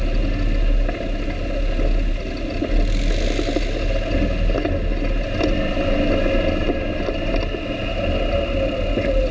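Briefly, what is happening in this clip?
ATV (quad) engine running steadily while riding a rough dirt trail, its note wavering a little with the throttle, over a heavy low rumble with occasional knocks as the machine rides over the bumps.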